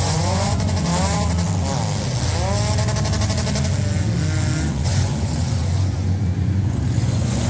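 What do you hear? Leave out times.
Several compact cars' engines revving hard at once in a demolition derby, their pitches rising and falling as they accelerate and reverse.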